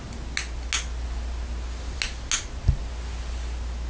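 Four faint, sharp clicks, two in the first second and two a little past the two-second mark, then a soft low thump, over quiet room tone.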